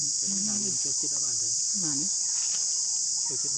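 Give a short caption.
Loud, steady, high-pitched drone of an insect chorus, unbroken throughout.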